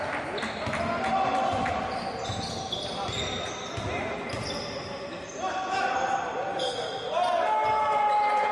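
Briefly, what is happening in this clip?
A basketball being dribbled on a hardwood court in a large, echoing gym, with short squeaks and players' voices shouting.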